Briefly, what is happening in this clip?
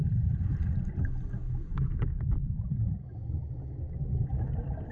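Scuba diver breathing through a regulator underwater.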